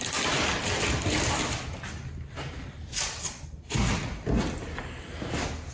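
Handling noises from a man moving about with small snowblower parts: rustling and scraping with a few knocks, the sharpest thump about three and a half seconds in.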